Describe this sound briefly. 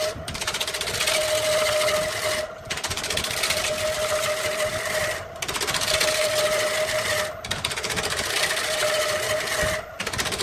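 Wood lathe turning a large wooden blank while a hand-held turning tool cuts into it: a continuous shaving hiss over a steady pitched whine.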